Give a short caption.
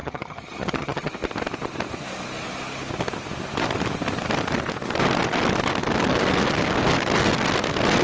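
Motorcycle running at riding speed with wind noise on the microphone.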